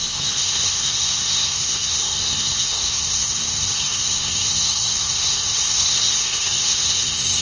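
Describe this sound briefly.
Tattoo machine buzzing steadily as its needle works colour into skin, with a few brief dips in the buzz.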